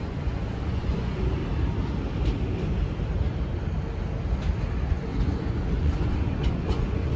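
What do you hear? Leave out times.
Heritage passenger carriages rolling past along a platform: a steady rumble of wheels on the rails.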